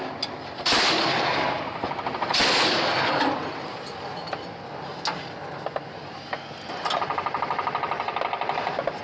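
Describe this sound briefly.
Truck-mounted anti-aircraft gun firing in bursts of rapid shots.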